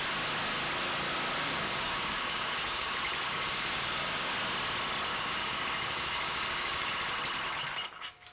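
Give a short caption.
Briggs & Stratton single-cylinder engine with a shaved, high-compression head on a cold start, running with the carburetor choked by hand.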